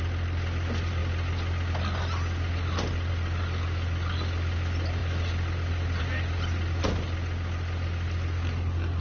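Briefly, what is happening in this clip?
A motor running steadily, a loud unchanging low hum.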